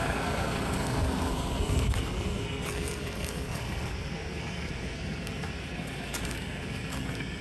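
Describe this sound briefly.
Outdoor bush ambience: a steady noisy bed with rumbling wind buffeting the microphone under a faint steady low hum.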